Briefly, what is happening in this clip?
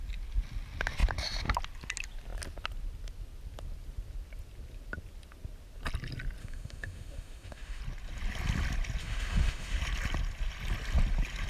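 Water splashing as a hand holding a bass plunges under the river surface.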